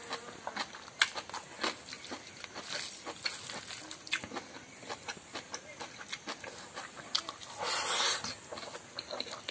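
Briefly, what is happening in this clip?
A person eating rice and fried chicken intestine with his hand: quiet chewing and wet mouth clicks, with fingers squishing and mixing rice on the plate. There is a steady run of soft clicks and a few louder brief rustles.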